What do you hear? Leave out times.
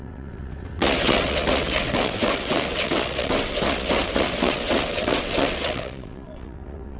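Rapid, overlapping rifle fire from several Kalashnikov-pattern assault rifles, in long continuous volleys.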